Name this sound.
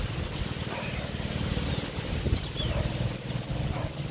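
tractor engine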